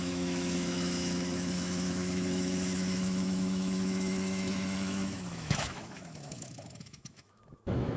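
Ultralight helicopter's small engine running steadily at high revs, then a sharp bang a little over five seconds in, after which the engine winds down with scattered rattling and clicking. Near the end a different steady engine noise cuts in.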